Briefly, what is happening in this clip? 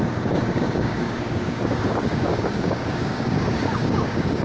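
Wind buffeting the microphone over rushing, splashing sea water from a boat running at speed beside a ship's bow wave, with many short slaps of water.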